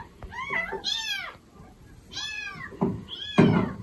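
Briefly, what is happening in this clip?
Several young kittens mewing over and over.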